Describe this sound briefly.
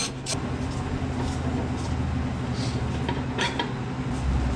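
Hand ratchet clicking while a socket on a makeshift hex tool unscrews a motorcycle's threaded front axle from the fork.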